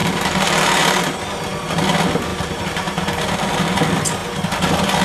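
Electric hand mixer running steadily, its beaters churning a stiff, crumbly peanut-butter and powdered-sugar dough in a glass bowl.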